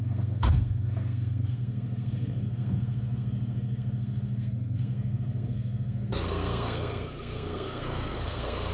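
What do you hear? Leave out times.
A steady electric motor hum with one sharp click.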